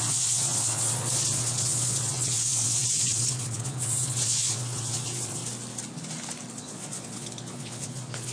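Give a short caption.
Backyard hens being fed chicken scratch.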